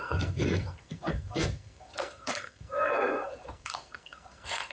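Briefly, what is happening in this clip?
Irregular light clicks, crunches and rustles of someone shifting about and stepping on dry grass and debris, with the phone camera being handled.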